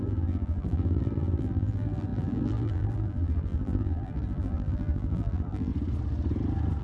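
Yamaha XT250 dual-sport motorcycle's single-cylinder four-stroke engine running steadily, close to the microphone, as the bike rides along a rocky dirt trail.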